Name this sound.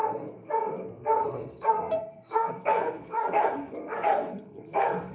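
dog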